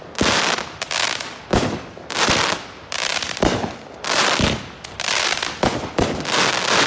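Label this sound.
fireworks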